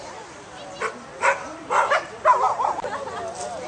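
Akita dog giving a few short, sharp yips starting about a second in, then a wavering, warbling whine.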